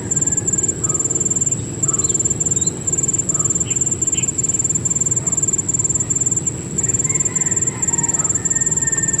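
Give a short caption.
Steady, high-pitched trilling of an insect chorus, crickets or similar, running without a break over a low steady rumble, with a few faint short chirps now and then.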